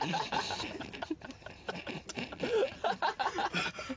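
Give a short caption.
Laughter.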